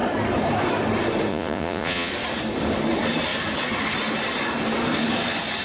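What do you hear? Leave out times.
Passenger train carriage running on the track: a steady rumble and rattle, with high-pitched squeals of the wheels against the rails that come and go.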